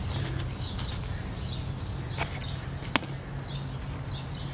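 Gloved hands working soil and straw mulch around a plant's base, with two sharp clicks about two and three seconds in. Birds chirp now and then over a steady low hum.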